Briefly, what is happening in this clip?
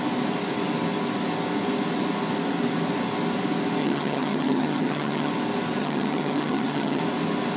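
Laser engraving machine running as it engraves: a steady whir with a few held humming tones in it.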